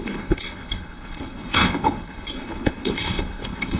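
A series of sharp metal clicks and clacks as a euro profile lock cylinder is handled, freed from a metal clamp and set down, the loudest a little under two seconds in.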